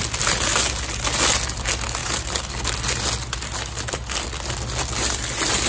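Clear plastic shrink wrap crinkling and tearing as it is pulled off a cardboard box by hand, a dense run of crackles throughout.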